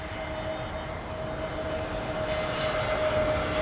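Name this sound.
jet engine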